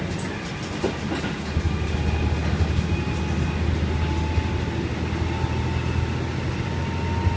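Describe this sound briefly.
Cabin sound of a JR Central KiHa 11 diesel railcar under way: a steady low engine drone with thin whining tones that rise slowly in pitch as it picks up speed.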